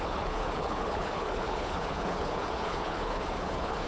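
Steady, loud rushing noise inside an Airbus A300-600 cockpit, an even rush of air with no distinct tones or clicks.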